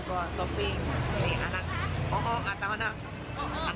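A group's voices talking and laughing over a steady low rumble of road traffic, which grows stronger for a couple of seconds in the middle.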